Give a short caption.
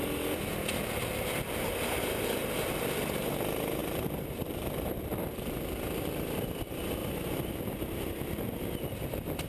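Go-kart's small engine heard from the driver's seat, its pitch climbing and dropping repeatedly as the kart accelerates and slows around the track.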